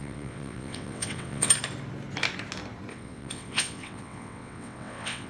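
Small metal hammers clinking against one another as they are handled, about five sharp clinks, the loudest about one and a half seconds in with a brief high ring.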